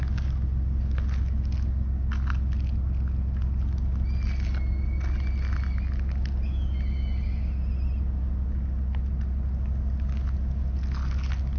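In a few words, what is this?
rumble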